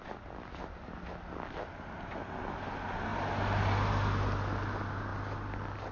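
A car passes on the road, its tyre and engine noise building to a peak about halfway through and then fading. Walking footsteps keep going at about two steps a second.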